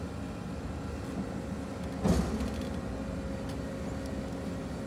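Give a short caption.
Case CX210D excavator's diesel engine running steadily under hydraulic work.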